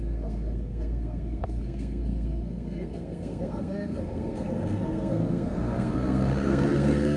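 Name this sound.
vehicle engine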